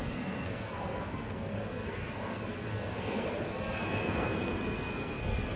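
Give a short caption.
Airplane flying overhead, its engine noise building gradually louder, with a faint high whine slowly falling in pitch.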